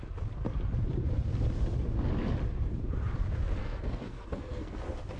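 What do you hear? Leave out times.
Wind buffeting an action camera's microphone at riding speed, a steady heavy rumble. Over it a snowboard scrapes and chatters across chopped-up snow, swelling with each turn.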